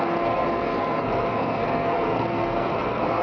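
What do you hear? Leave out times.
Farm tractor engine running at a steady pace as it hauls a load.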